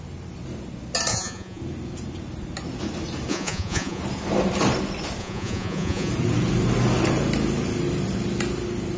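Metal spoon clinking and scraping against a ceramic plate of fried rice, a few sharp clinks, the loudest about half a second in.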